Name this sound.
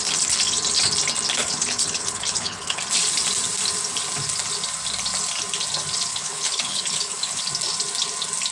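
frying oil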